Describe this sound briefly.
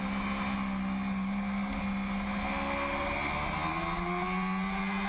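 Kawasaki Ninja 250R's parallel-twin engine heard onboard at track speed, its pitch climbing and falling over and over as the rider accelerates, shifts and brakes, over a steady rush of wind on the microphone.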